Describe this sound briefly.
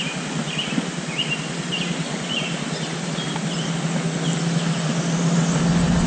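Outdoor ambience.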